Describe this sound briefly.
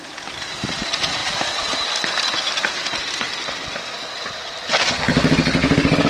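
Rebuilt RE 500 single-cylinder racing motorcycle being push-started, on its first start since a rebuild with a new piston and titanium valves.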